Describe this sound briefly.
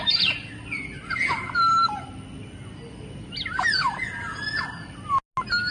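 Black-naped oriole (kepodang) singing.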